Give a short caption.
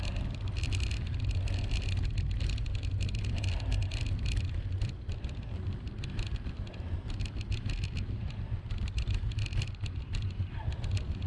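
Bicycle ridden over paving: a steady low rumble of wind on the bike-mounted microphone with frequent rattles and clicks from the bike and mount.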